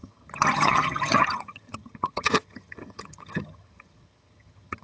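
River water splashing and sloshing right against the camera as the swimmer moves it. A loud splash lasts about a second, starting about half a second in, followed by smaller splashes and knocks that die away after about four seconds.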